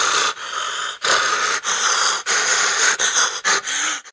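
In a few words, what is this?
breathing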